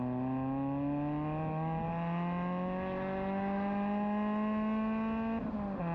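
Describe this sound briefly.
Suzuki Ignis Sport HT81S's 1.5-litre four-cylinder engine through a stainless steel 2.5-inch cat-back exhaust, heard from outside the moving car.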